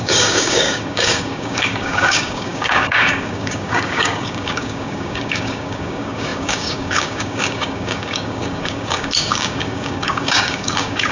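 Soft chewing and mouth sounds of someone eating boiled duck meat: a scatter of faint, irregular clicks and smacks.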